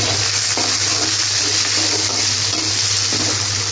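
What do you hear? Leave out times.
Sliced onions sizzling in hot oil in a karahi, stirred with a metal spatula that scrapes and clicks against the pan now and then.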